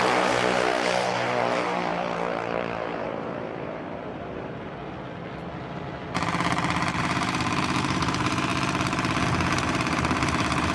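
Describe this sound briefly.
Junior dragster single-cylinder engines idling.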